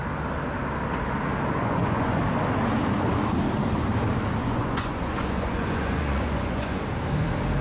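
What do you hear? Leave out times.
Steady road traffic noise from passing cars.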